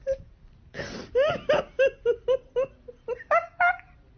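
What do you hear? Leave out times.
A person giggling in high-pitched laughter, two bouts of quick, rising-and-falling 'ha-ha' syllables, each starting with a breathy gasp.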